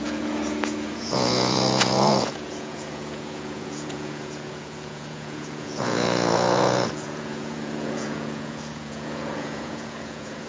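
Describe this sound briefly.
Sleeping dog snoring.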